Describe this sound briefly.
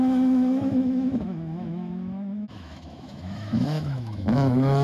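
Rally cars at full competition pace passing through a bend one after another: engines revving hard, the pitch rising and dropping with each lift-off and gear change, with tyre squeal as they slide through the corner. The loud passes come again and again, with quieter stretches between as each car drives away.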